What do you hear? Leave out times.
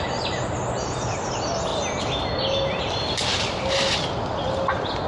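Wild turkey sounds.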